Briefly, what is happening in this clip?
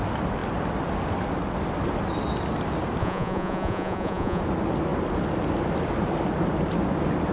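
Waterfront ambience: a steady rushing noise of water and wind.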